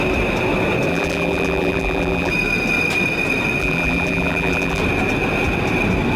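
Subway train moving out along an underground platform: a steady rumble of running noise with a high-pitched wheel squeal held at one even pitch.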